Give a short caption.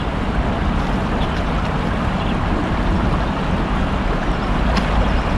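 Shallow river water flowing steadily over stones, an even rushing sound, with a few faint light ticks.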